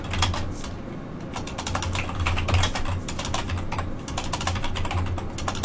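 Typing on a computer keyboard: quick runs of clattering keystrokes with short pauses, dull thumps under them.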